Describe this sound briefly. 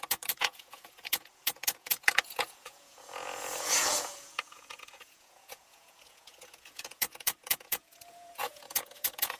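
Workbench assembly of a plywood box: many sharp clicks and knocks of wood pieces and tools being handled, with four hissing, spluttering squirts from a squeezed plastic glue bottle.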